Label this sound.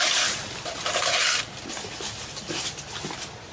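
macaque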